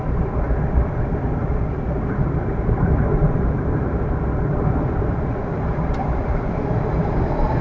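Steady road and engine noise of a car driving at speed, heard from inside the cabin: a low, even rumble of tyres and motor, with one faint tick about five and a half seconds in.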